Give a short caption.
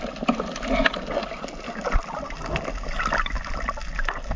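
Water noise heard through an underwater camera.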